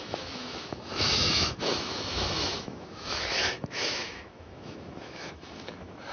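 A man weeping, his Quran recitation broken off by sobbing: several short bursts of sniffing and shaky breath, the loudest about a second in and another near the end.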